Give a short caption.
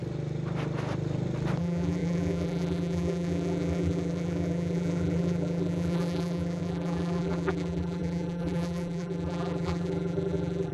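Motorcycle engine running steadily on the move, with wind and road noise and frequent short knocks and rattles.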